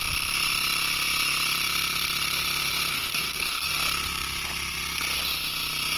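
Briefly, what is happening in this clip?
Dirt bike engine running, its pitch rising and falling with the throttle.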